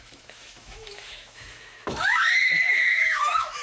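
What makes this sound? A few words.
scream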